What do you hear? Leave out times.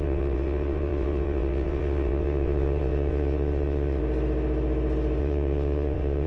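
The M1070 HET truck's diesel engine running steadily while the truck drives, heard close to its exhaust stack.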